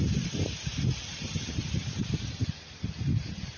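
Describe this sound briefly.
Gusty wind buffeting the phone's microphone.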